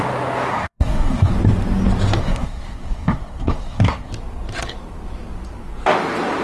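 Eyeglasses picked up by hand from a wooden bedside table: a few light, separate clicks and knocks as the frames and fingers touch the wood.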